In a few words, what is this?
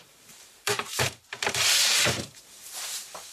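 baking mat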